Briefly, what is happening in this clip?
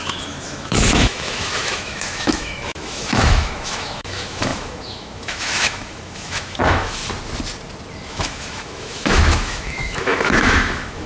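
Gear being handled and packed into a leather holdall: a series of sharp knocks and thunks with rustling between them.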